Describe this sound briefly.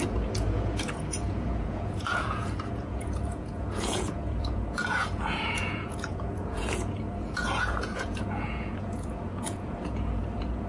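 Close-miked chewing of noodle soup, with spoon and chopsticks clinking against a ceramic bowl now and then.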